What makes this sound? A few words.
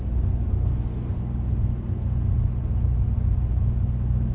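vehicle interior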